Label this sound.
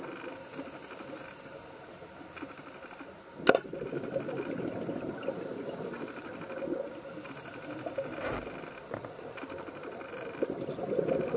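scuba bubbles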